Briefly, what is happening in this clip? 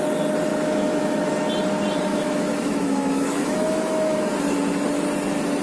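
JCB 3DX backhoe loader's four-cylinder diesel engine running steadily while the backhoe digs.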